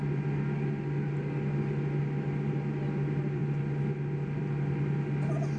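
Steady cabin noise inside a Boeing 787 Dreamliner taxiing: a constant low hum with faint steady tones above it and an even rush.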